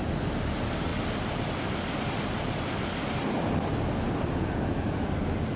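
Ocean surf breaking and washing up a sandy beach in a steady rush, with wind rumbling on the microphone.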